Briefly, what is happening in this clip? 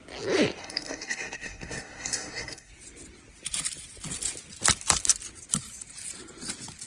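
Close rustling and crunching of foliage and dry stony soil being brushed and handled at close range, in scattered short bursts.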